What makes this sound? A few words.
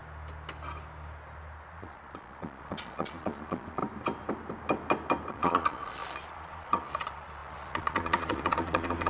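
hand tool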